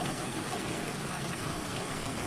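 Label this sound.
stream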